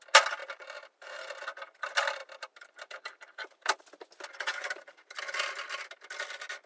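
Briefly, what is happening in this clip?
Long steel bar clamps being handled and set around an oak frame on a plywood bench: irregular clicks, knocks and rattles of metal on wood, with a few louder knocks.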